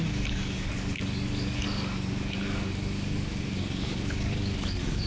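Steady low hum, like a distant motor, with a few light taps early on and small high bird chirps near the end.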